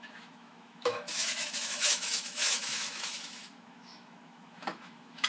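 A spatula scraping along the bottom of a Power XL air fryer basket to get under mini pizzas: a knock, then a rasping scrape of about two and a half seconds, followed by a few light clicks as the pizzas are set on a plate.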